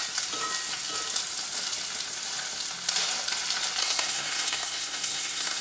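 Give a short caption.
Paneer cubes sizzling steadily as they shallow-fry in hot oil, with a metal spatula scraping and clinking against the pot several times as the cubes are turned over.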